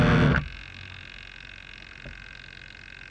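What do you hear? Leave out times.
Dual brushed electric motors of an RC boat running steadily at speed, heard from a camera on the hull.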